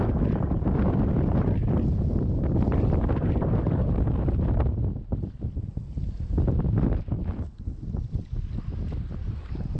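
Strong wind buffeting the microphone: a loud, low rumble, steady at first, then coming and going in gusts from about halfway through.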